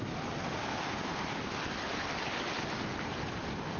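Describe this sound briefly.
Ocean surf breaking and washing up over the sand in a steady rush, with wind buffeting the microphone.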